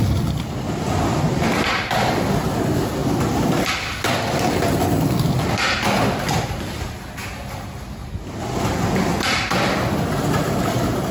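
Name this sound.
skateboard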